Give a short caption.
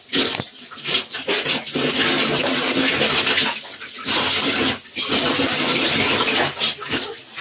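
Kitchen tap running into a stainless steel sink while raw chicken thighs are rinsed by hand under the stream. The splashing is uneven, with short breaks where the flow is interrupted.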